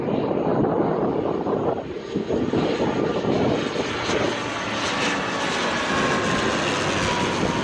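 ATR 72-500's twin turboprops passing low overhead on landing approach: the engine and propeller noise grows brighter as it closes in, and a whine slides down in pitch as the aircraft goes past.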